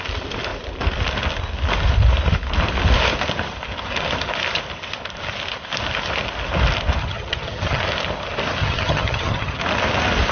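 A large sheet of clear polyethylene greenhouse film rustling and crackling as it is pulled over the hoops and billows in the wind. Gusts of wind buffet the microphone, hardest about two seconds in.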